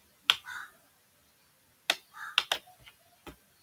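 Several short, sharp clicks at irregular intervals, two of them close together a little over halfway through.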